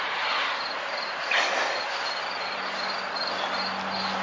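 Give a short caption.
Insects chirping in a steady rapid pulse over a hiss of outdoor noise.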